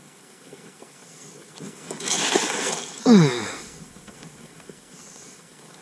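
A hooked carp thrashing at the water's surface, splashing for about a second near the middle. Right after it comes a short, loud exclamation from a man's voice, falling in pitch.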